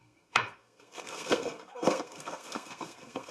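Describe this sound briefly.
Aluminium laptop-stand base plate set down on a wooden desk.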